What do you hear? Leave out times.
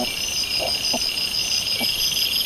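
Night chorus of calling insects and frogs.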